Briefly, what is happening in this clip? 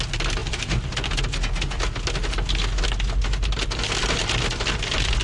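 Hailstones hitting the car's windshield and body in a dense, rapid patter, heard from inside the moving car over the low rumble of engine and road noise.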